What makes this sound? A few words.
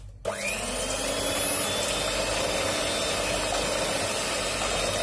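hand mixer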